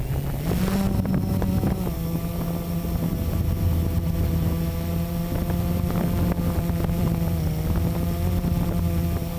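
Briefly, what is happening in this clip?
Blade 350 QX quadcopter's four brushless motors and propellers spinning up and lifting off.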